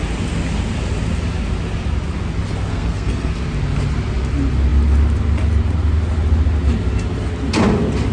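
Road traffic rumble on a city street: low vehicle engine and tyre noise that grows a little louder around the middle, with one short sharp knock near the end.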